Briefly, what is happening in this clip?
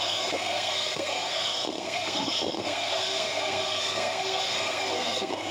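Electric hand mixer running steadily, its twin wire beaters whipping cream mixed with cheesecake powder in a stainless steel bowl.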